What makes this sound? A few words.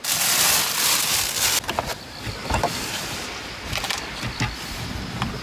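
plastic bag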